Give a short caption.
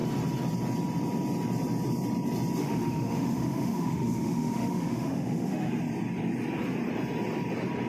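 Corn flakes production line machinery running: a loud, steady mechanical din with a low hum and a thin steady whine over it.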